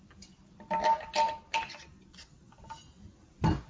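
Hard objects being handled: three quick clinks with a short ringing tone about a second in, a fainter clink later, then one heavy thump near the end.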